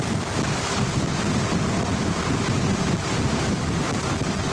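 Steady wind buffeting the microphone over the rush of water from a boat under way on open sea.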